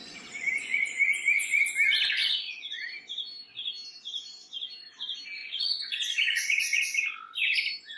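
Small birds chirping: a quick series of short high chirps, repeated over and over. Near the end a meat grinder machine starts up suddenly and loudly with a fast rhythmic clatter.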